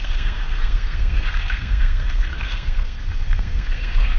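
Wind buffeting the camera microphone as a steady low rumble, over water lapping and splashing against an inflatable kayak as it is paddled across choppy water.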